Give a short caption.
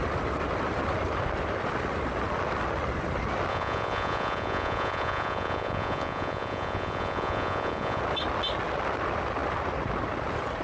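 Wind rushing over the microphone on a moving motorbike, with road and engine noise underneath.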